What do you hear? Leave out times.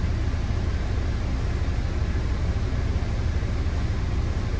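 Volvo B9TL double-decker bus's 9-litre diesel engine idling with a steady low rumble, heard from inside the bus while it stands in traffic.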